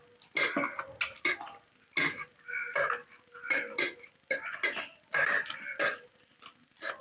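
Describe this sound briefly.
Boiled plantains being mashed in a stainless steel pot with a steel tumbler.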